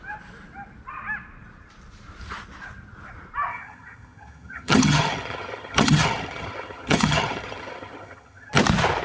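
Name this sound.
shotgun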